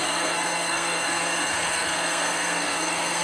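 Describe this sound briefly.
CNC lathe turning a metal velocity-stack trumpet: the spindle and cutting tool make a steady machining noise with constant tones running through it.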